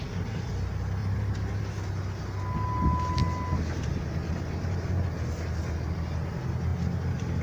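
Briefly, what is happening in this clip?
Car cabin with a steady low engine and road rumble.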